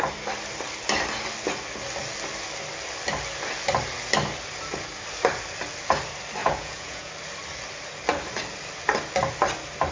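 Chopped onion and tomato sizzling in oil in a nonstick kadai while a spatula stirs them, with a steady frying hiss and frequent irregular knocks and scrapes of the spatula against the pan.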